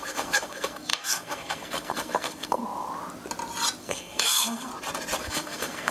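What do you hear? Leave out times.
Kitchen knife mincing garlic cloves on a cutting board: a fast, steady run of chopping taps.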